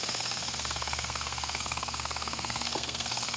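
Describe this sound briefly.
Sandpaper held against the spinning shaft of a 1955–56 Fedders air conditioner's General Electric fan motor: a steady, loud hiss with the motor's low hum underneath. It is the shaft being polished clean of surface rust.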